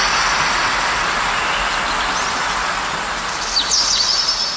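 The ambient outro of a sped-up phonk track: a soft hiss of noise, like wind, slowly fading out, with a few brief high chirps like birdsong about three and a half seconds in.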